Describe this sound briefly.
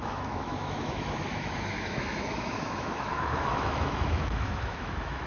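Cars driving past on a wet road, the traffic noise swelling and fading with each pass.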